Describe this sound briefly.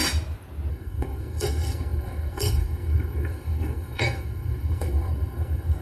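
Fork and knife clinking and knocking against a plate as food is cut and picked up: about a dozen sharp clicks at irregular intervals.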